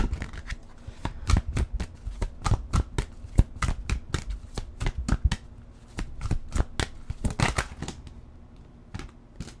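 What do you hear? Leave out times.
A deck of oracle cards being shuffled by hand.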